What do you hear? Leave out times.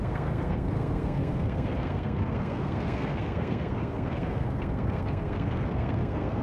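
Wind buffeting the microphone on a moving motorcycle, a steady loud rumble with the motorcycle's engine running underneath.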